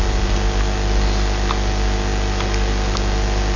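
Steady electrical mains hum on the recording, with a few faint clicks.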